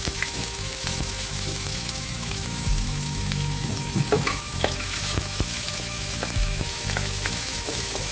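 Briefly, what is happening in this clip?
Minced garlic sizzling in hot oil in a wok as it is sautéed toward light brown, with short scrapes and taps of a wooden spatula against the pan.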